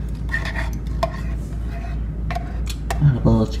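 Metal spoon scraping and clinking against the inside of a tin can as thick canned cheese sauce is scooped out, in a few scattered clicks. A short bit of voice comes in near the end.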